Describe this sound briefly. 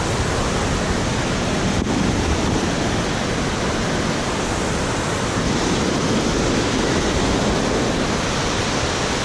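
Wind buffeting the GoPro's microphone.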